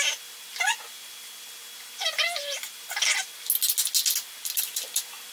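A cat meowing four times in quick succession, short calls that slide up and down in pitch. A rapid run of sharp clicks follows about halfway through and is the loudest sound.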